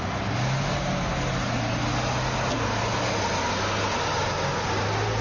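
Heavy diesel engine of a KAMAZ armoured truck pulling hard off-road, its note rising about half a second in and again near the end, with the tyres churning over loose dirt.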